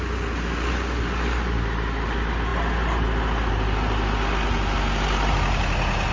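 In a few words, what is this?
tractor engine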